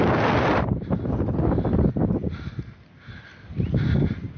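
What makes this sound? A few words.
wind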